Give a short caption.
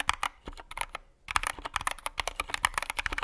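Continuous fast typing on an Akko ACR59 mechanical keyboard with Akko CS Jelly White linear switches and PBT doubleshot keycaps.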